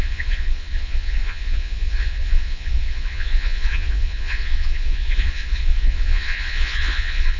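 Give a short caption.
Shallow sea water lapping and washing right at the microphone, with small crackling splashes over a steady low rumble.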